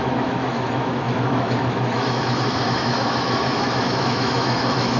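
Steady mechanical hum with a hiss over it, the hiss growing louder about two seconds in.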